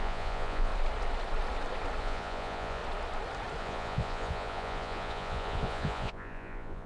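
Rushing water, a steady hiss that begins abruptly and cuts off suddenly about six seconds in.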